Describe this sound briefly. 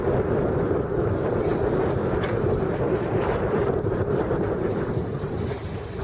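Fishing boat's engine running with a steady hum.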